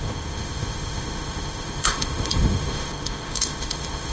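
Locking pliers (vise grips) snapping shut on a small metal shaft: one sharp click about two seconds in, followed by a few faint metallic clicks of handling.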